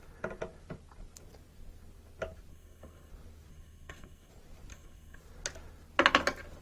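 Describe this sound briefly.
Scattered light clicks and taps as an LCD controller board and its ribbon cables are handled and set against 3D-printed brackets on the printer's frame rail.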